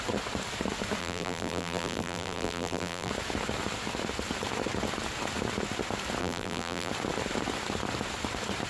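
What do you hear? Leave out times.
Heavy rain falling steadily, a dense even hiss made of countless small drop impacts on wet stone and foliage.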